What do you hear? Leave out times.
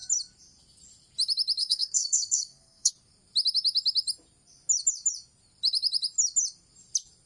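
Male purple-throated sunbird singing.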